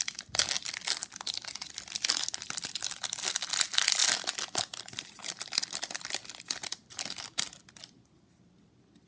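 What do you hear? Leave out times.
Foil wrapper of a Topps baseball card pack being crinkled and torn open by hand.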